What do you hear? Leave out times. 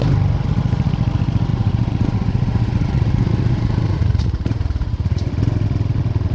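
Motorcycle engine running steadily while riding over a gravel road.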